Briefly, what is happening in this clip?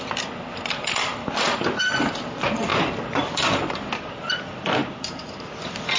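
Irregular knocks, rattles and metallic clinks from things being handled.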